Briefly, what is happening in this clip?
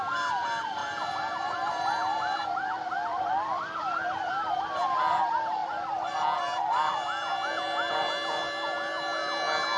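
Several escort vehicles' sirens wailing at once, their repeated falling sweeps overlapping out of step, over a few steady tones.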